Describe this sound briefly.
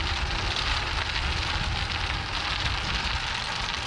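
Bicycle tyres crackling and crunching over a gravel path, with wind rumbling on the microphone.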